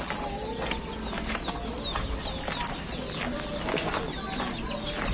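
Birds chirping in the background: many short, quick chirps, with a few lower calls among them. A single sharp tap sounds about three and a half seconds in.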